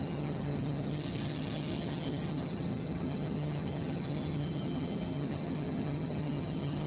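Cold pad batching dyeing range running in a textile mill: a steady, loud mechanical rumble and hiss of rollers and drives carrying fabric, with a brief rise in the hiss about a second in.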